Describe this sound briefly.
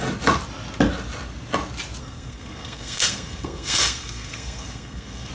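Fleshing knife scraping fat and membrane off a raccoon pelt on a wooden fleshing beam. It comes in a series of separate short strokes.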